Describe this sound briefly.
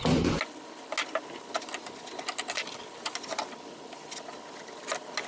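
Scattered light clicks and clacks of Jet parallel clamps being handled, the clamp heads knocking on their steel bars, with a rag rubbing paste wax along the bars; a few sharper clacks stand out.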